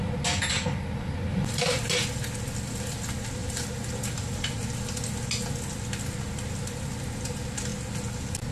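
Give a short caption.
Minced pork patty sizzling in oil in a stainless steel frying pan, with sharp clinks of a metal spatula against the pan now and then.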